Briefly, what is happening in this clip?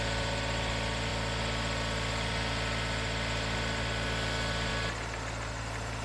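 Compact excavator's diesel engine running steadily.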